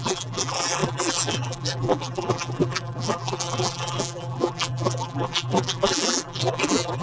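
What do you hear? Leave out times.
Close-miked eating of spiced sheep's head: chewing and biting into the meat, with frequent irregular crunches and sharp clicks, over a steady low hum.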